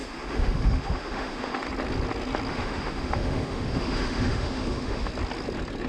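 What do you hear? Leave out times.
Mountain bike ridden along a dirt trail: tyre noise and small rattles over the ground.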